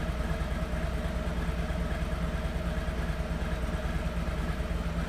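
Harley-Davidson Road Glide's Milwaukee-Eight V-twin idling steadily.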